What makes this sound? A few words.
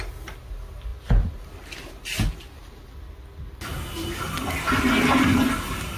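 water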